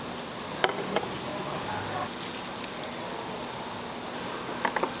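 Restaurant dining-room ambience with indistinct background chatter, broken by a few sharp clicks of tableware: two about a second in and a cluster near the end.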